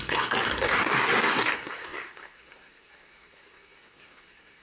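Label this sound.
applause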